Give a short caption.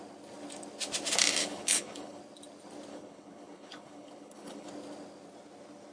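Small plastic LEGO minifigure parts clicking and rattling in the hands.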